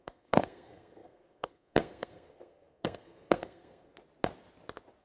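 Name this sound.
firework cake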